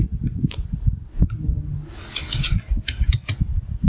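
Typing on a computer keyboard: slow, irregular keystrokes over a steady low rumble.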